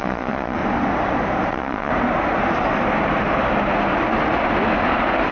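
Panavia Tornado GR4's twin RB199 jet engines at full power in reheat during a takeoff roll and lift-off, a dense, steady jet roar that grows steadily louder as the aircraft comes closer.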